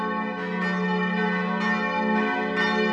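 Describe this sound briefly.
Church bells ringing in a rapid peal.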